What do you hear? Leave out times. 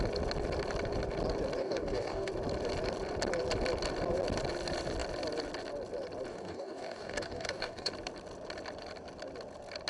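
A vehicle's engine and road noise, recorded by a dash camera on the vehicle while it drives.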